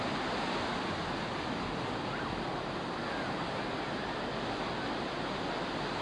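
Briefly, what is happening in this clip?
Ocean surf breaking and washing in, a steady rushing noise.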